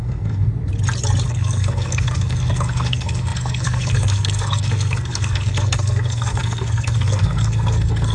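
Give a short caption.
Pre-diluted coolant poured from a plastic gallon jug through a funnel into a truck's coolant reservoir.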